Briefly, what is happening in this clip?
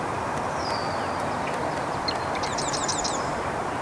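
Pond-side ambience: ducks calling a few times over steady background noise, with many short, high chirps and trills from small birds scattered throughout.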